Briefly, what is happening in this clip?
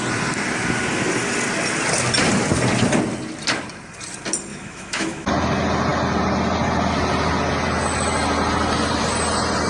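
Heavy vehicle engines running with outdoor noise.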